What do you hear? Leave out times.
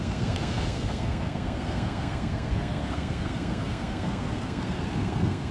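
Ocean surf breaking and washing against the rocky shore below, a steady rushing noise, with wind buffeting the microphone.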